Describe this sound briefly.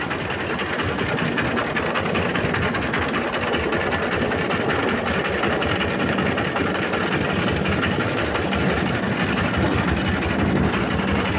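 Boat engine running steadily under way, with water rushing past the hull and wind noise.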